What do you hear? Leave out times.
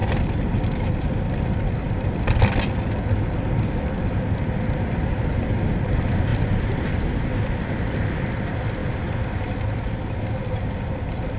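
Wind rushing over the microphone of a road bicycle being ridden, with tyre hiss on a wet road.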